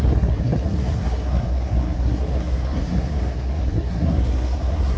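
Wind buffeting the microphone over the steady low rumble of a fishing boat running at sea, with the rush of its wake.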